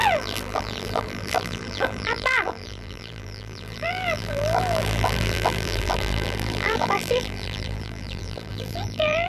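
Chickens clucking, with short arched calls again and again, and small birds chirping high and fast over them. A low rumble swells in the middle.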